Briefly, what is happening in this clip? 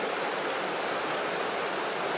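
River water rushing steadily.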